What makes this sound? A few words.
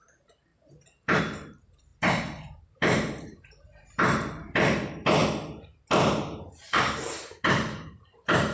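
food squelching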